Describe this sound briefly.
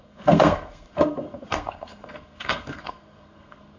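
Hard white plastic ice-mold parts handled: repeated clicks and knocks as pieces are turned over, set down and fitted together.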